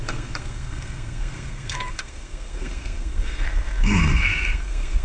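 A man's sigh near the end, over faint clicks and a low hum that stops about halfway, as he opens the door of a Jeep cab and gets out.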